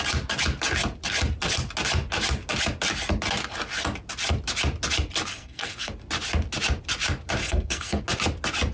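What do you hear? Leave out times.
Tarot cards being shuffled by hand.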